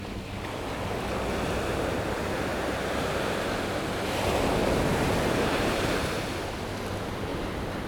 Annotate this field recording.
Sound waves, Please turn up the volume, Binaural recordings, Zoom H4n+ Soundman OKM II + Rode NT4